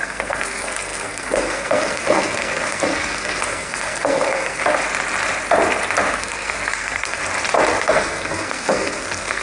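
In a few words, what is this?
frying food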